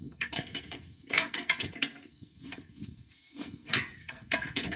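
Irregular metal clinks and taps of a brass hose fitting and a spanner against the valve of a small steel gas cylinder as a gas hose is fastened on, over low handling noise.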